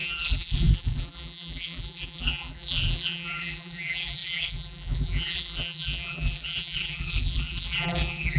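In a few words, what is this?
birds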